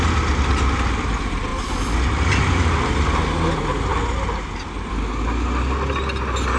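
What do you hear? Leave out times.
Heavy diesel earthmoving machinery working.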